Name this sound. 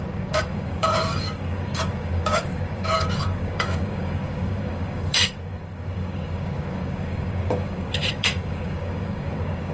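spoon on wok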